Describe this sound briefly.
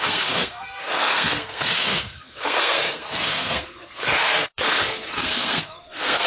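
Two-man pit saw ripping a log lengthwise.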